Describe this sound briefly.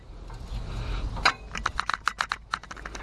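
Scattered sharp clicks and light knocks from handling.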